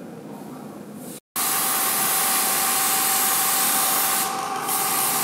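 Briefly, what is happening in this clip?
Airbrush spraying body paint.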